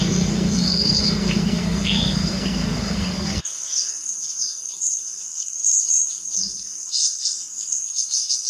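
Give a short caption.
Nature ambience from birds and insects.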